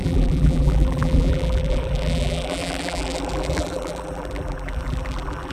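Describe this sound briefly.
Distant Airbus A320 jet engines on the runway, mixed with gusty wind buffeting the microphone.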